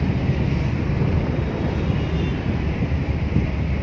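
Steady road and engine noise inside the cabin of a moving taxi at highway speed, a constant low rumble.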